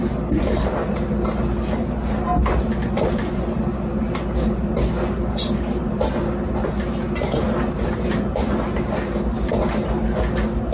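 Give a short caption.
Hands kneading bread dough by hand in a stainless steel bowl.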